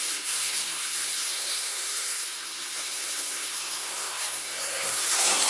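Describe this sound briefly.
Angle grinder cutting through the sheet-metal roof pillar of a truck cab.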